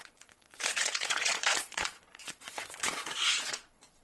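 Plastic wrapper of a Bowman baseball-card pack crinkling as it is worked open by hand, in several bursts, loudest about a half to one and a half seconds in.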